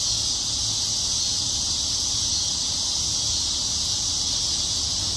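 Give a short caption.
A dense chorus of summer insects making a steady, high-pitched buzz that swells and eases slightly but never breaks, with a faint low rumble underneath.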